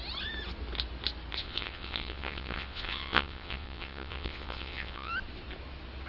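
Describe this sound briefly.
Two-week-old kittens mewing: many short, thin, high-pitched cries at irregular intervals, some sliding up and down in pitch.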